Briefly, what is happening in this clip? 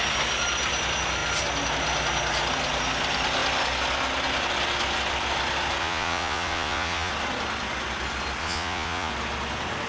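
Diesel engines of a dump truck and a road-paving machine running together in heavy, steady noise.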